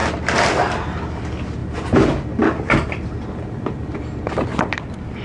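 A cardboard shipping carton being handled and unpacked: rustling at first, then a few sharp cardboard knocks about two seconds in as the boxed hard drive is taken out and set down, with a few lighter knocks near the end.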